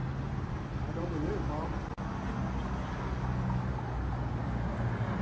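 Car engine running with a steady low hum over street traffic noise; a person's voice is heard briefly about one and a half seconds in.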